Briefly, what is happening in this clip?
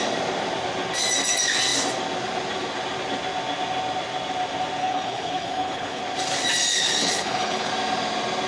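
Electric meat band saw running with a steady whine, broken by several short high-pitched squeals as the blade cuts through goat ribs and bone.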